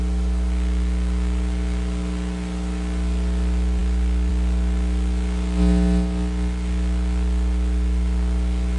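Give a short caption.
Steady electrical mains hum and buzz with light hiss.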